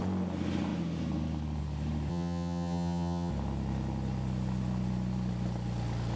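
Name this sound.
car engine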